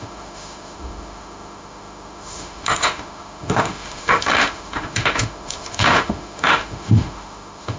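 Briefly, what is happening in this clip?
Small plastic Lego pieces clicking and snapping together as they are handled and pressed into place: irregular sharp clicks, now in quick clusters, now singly.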